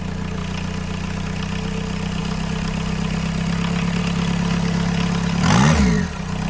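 VW 1.6 turbodiesel four-cylinder idling steadily with a diesel clatter while its injection pump's fuel screw is tuned. About five and a half seconds in, the revs are blipped once, climbing and falling straight back to idle: a check for rev hang.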